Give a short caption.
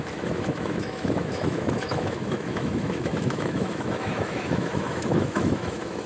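Wind buffeting the microphone and road noise from riding along a paved road, a dense, uneven rumble with no engine note.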